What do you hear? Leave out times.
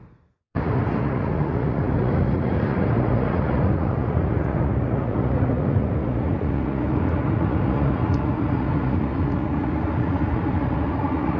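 Aircraft engines running steadily: a loud rush with several steady whining tones on top.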